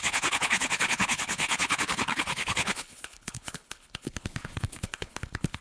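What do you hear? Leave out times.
A piece of cardboard rubbed and scratched close to a microphone in long continuous strokes, with brief pauses between them.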